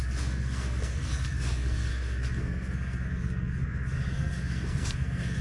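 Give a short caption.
A steady low machine hum throughout, with intermittent scuffs and rustles from a cloth rag being rubbed around the inside of an aluminum engine block.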